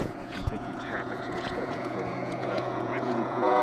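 G scale model diesel locomotive: a steady low hum with scattered small ticks, then a short, loud horn toot about three and a half seconds in.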